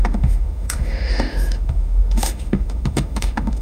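Typing on a computer keyboard: an irregular run of key clicks, with a louder keystroke near the end.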